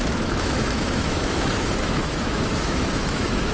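Steady rushing wind noise on the microphone, heaviest in the low end, from an Ola S1 Pro Gen 2 electric scooter ridden at about 110 km/h.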